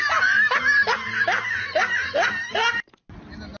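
A person laughing in a run of short repeated bursts, about two or three a second, stopping about three seconds in.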